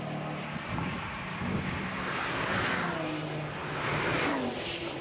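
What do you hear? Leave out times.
A stream of sports cars and a motorcycle passing at speed one after another, each engine swelling as it approaches.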